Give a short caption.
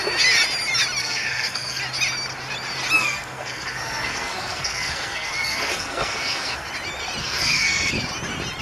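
A flock of laughing gulls calling continuously, many short calls overlapping.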